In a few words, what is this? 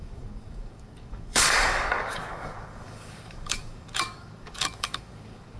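rifle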